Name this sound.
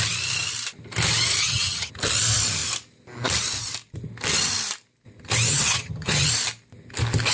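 hacksaw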